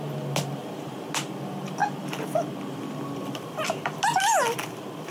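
Scissors snipping through plastic wrapping, a few sharp separate cuts. Then, just over three and a half seconds in, a child's high squealing with the pitch sliding up and down.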